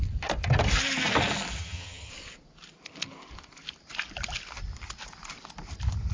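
Baitcasting reel and rod being worked as a topwater walking bait is twitched back across calm water. A short hiss about half a second in, then scattered light clicks and ticks, with one sharper click around the middle.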